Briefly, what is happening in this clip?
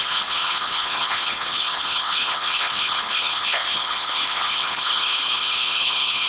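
Bandsaw blade cutting a curve through a thick wooden board, a steady hiss.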